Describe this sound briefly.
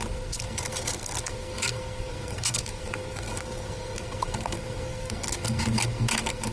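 Plastic makeup compacts and clear acrylic drawer organizers clicking and clacking as they are picked up, shifted and set down, in irregular bursts, over a steady hum.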